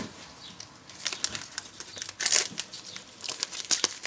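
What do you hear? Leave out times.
Foil trading-card booster packs and cards being handled by hand.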